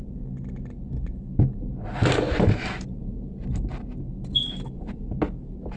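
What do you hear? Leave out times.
Thin brass wire being bent by hand around a wooden bangle mandrel: scattered clicks and taps with a few short scrapes of wire against wood.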